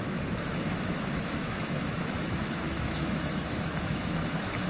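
Steady outdoor wind and flowing-water noise, an even hiss with no distinct events, and a faint tick about three seconds in.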